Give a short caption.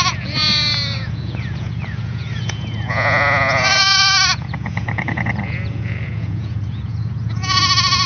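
Sheep bleating, ewes with newborn lambs.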